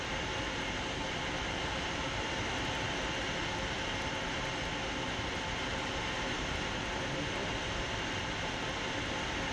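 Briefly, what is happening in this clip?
Cockpit noise of a Fouga Magister jet in flight: the steady hiss and whine of its twin Turbomeca Marboré turbojets mixed with airflow over the canopy, with several high whine tones held unchanged.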